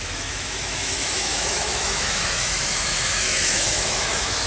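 Steady hiss of a passing car's tyres on a rain-soaked road, growing gently louder.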